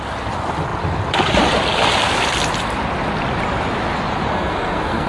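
River water rushing steadily, with two sharp knocks about one and a half seconds in.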